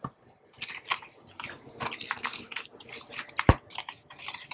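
Damp iodized salt being stirred and scraped with a metal utensil in a plastic tub: a run of gritty crunching and scraping, with one sharp knock about two-thirds of the way through. The salt is wetted with just a little water so that it holds together.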